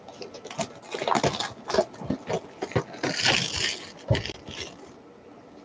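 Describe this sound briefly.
Wrapped baseball card packs and their cardboard boxes being handled and lined up: irregular crinkles and taps.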